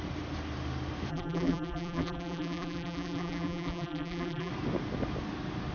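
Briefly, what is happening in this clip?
Diesel locomotive engines of an approaching CSX train.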